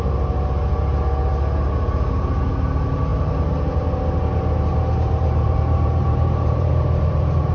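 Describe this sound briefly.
Cabin sound of a 2010 New Flyer DE40LFA diesel-electric hybrid bus (Cummins ISL engine, Allison EP40 hybrid drive) moving at speed.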